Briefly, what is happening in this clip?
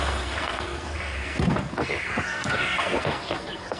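An Audi sedan rolls up on gravel with a short rush of tyre noise.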